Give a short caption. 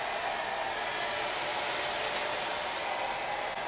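Revlon hand-held hair dryer: a click.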